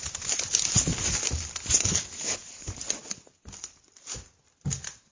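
Crisp packet and clothing crinkling and rustling close to the microphone as the camera is carried. About two and a half seconds in this gives way to a few short dull thumps about half a second apart: footsteps on stairs.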